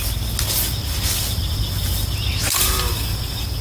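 Steady high trilling of evening insects over a faint outdoor rumble. About three-quarters of the way through, one sharp click-like knock, as the rod is cast out over the pond.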